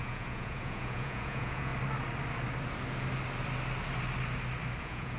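Hino RN285 tour bus driving past on a wet road, its diesel engine running with a steady low drone over the hiss of heavy rain and wet tyres.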